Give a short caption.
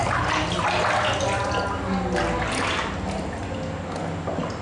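Water splashing and sloshing in a plastic basin as hands scoop and pour it over a baby monkey being washed, in irregular bursts.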